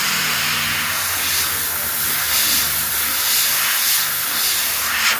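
Airbrush spraying thinned brown paint: a steady hiss of air and paint that cuts off about five seconds in as the trigger is released.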